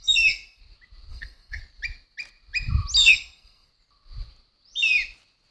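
Rufous-bellied eagle calling: three loud, high screams that each fall sharply in pitch and last under half a second, with a run of about six short, quieter notes between the first two.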